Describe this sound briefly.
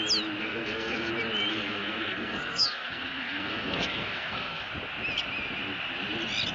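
Birds chirping outdoors: scattered short chirps and a few sharp whistles that sweep quickly downward, over a steady background hiss.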